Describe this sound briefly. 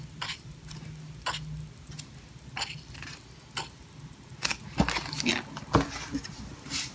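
Pages of a paperback coloring book being turned one after another, each flip a short papery swish.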